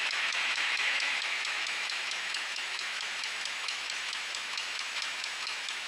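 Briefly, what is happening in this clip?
Clockwork mechanical kitchen timer with a plastic case, ticking steadily and evenly as it runs down.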